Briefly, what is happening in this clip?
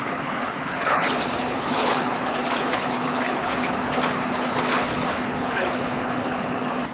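Steady machinery noise of an airfield flight line, changing in level at a couple of cuts.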